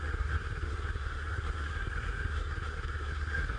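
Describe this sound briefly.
Steady motor and propeller noise of the aircraft carrying the camera in flight, running at an even pitch with a constant rushing hiss.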